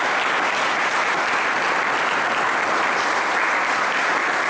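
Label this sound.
applause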